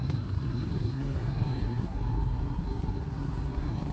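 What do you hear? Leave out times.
Street traffic at close range: engines of cars, minibuses and motorcycles running as they pass. The rumble is steady, with a wavering engine whine through it.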